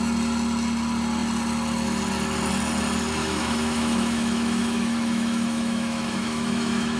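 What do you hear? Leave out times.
Small engine of a walk-behind double-drum roller running at a steady speed while the roller is driven over bare soil: a steady hum at one pitch.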